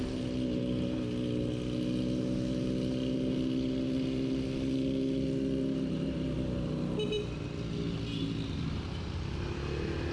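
Rusi Sigma 250 motorcycle engine running at a steady cruising speed, heard from the rider's seat with wind rumble on the microphone. The engine note eases off about six and a half seconds in, and a brief high tone sounds at about the same time.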